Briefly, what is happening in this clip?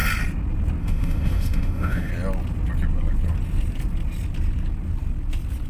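Steady low rumble of a car's engine and road noise heard inside the cabin of a moving car.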